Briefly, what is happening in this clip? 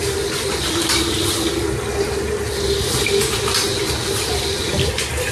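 Water tap running steadily into a sink, with short scattered scraping strokes of a kamisori straight razor across a lathered scalp.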